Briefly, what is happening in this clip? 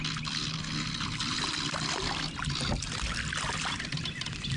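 A hooked crappie splashing and thrashing at the water's surface, a run of small irregular splashes and drips. A faint, steady low hum lies underneath.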